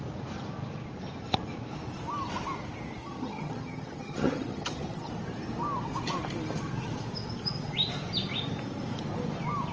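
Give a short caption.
Background birdsong.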